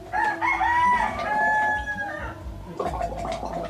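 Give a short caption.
Breath blown through a bamboo tube into a glass of water, bubbling and gurgling: the bolo bolo healing method.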